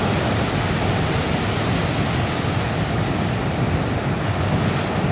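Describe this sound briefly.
Ocean surf washing in over rocks and foaming through channels into tide pools.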